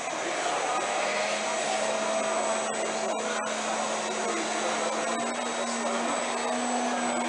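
Electric motors and propellers in the swivelling gondolas of a model blimp whirring steadily. Their hum rises a little in pitch about five seconds in and drops back near the end as the throttle changes.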